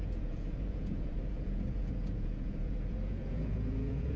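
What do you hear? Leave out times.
Case Puma 155 tractor's six-cylinder diesel engine running steadily under load while pulling a seedbed cultivator, heard from inside the cab.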